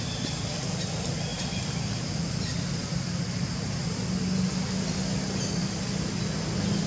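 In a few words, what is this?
ambient noise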